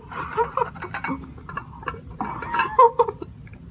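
Short muffled laughs and vocal noises from two girls eating biscuits off plates without using their hands, mixed with small clicks and crunches. The sounds come in scattered bursts, busiest near the start and again around three seconds in.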